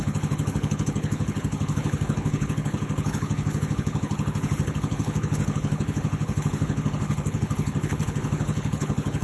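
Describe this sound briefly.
Engine of a motorised outrigger boat (bangka) running steadily at cruising speed, an even low drone with fast regular pulsing that stays unchanged throughout.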